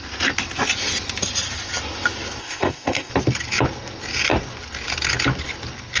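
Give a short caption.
Small carving knife paring thin chips from a lime-wood blank: irregular short crisp cuts and scrapes.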